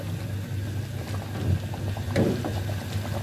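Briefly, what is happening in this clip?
Chicken simmering in oil and beaten yogurt in a metal pan, with a steady bubbling and sizzling over a low hum. A few short knocks and scrapes of a spatula against the pan break through.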